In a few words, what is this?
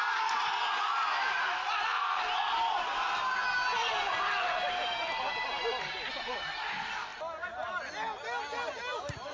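cheering players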